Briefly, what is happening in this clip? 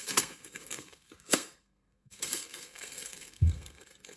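A padded plastic mailer being cut open with scissors and handled: the mailer rustles as the blades work, in long noisy stretches broken by short pauses. A few sharp knocks come through.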